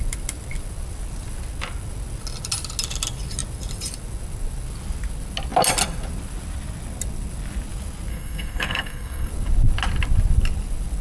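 Small clicks and clatter of muzzle-loading gear being handled on a wooden loading bench, with one louder sharp knock about five and a half seconds in.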